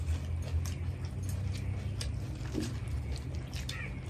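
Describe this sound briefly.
Close-miked eating sounds: crisp fried bhature bread being torn by hand and chewed, with many crackling clicks.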